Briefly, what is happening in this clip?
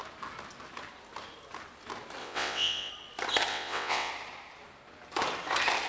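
Squash rally.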